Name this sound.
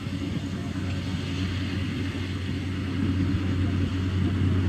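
combine harvester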